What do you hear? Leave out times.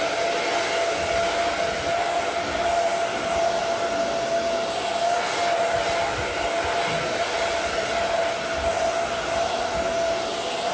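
Handheld hair dryer blowing air to dry a wet screen-printing pallet, running steadily with a constant whine over the rush of air.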